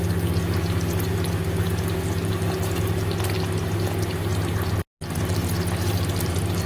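Thick curry gravy with koftas simmering in a steel kadhai, bubbling faintly as a ladle moves through it, over a steady low hum. The sound cuts out for a moment about three-quarters of the way through.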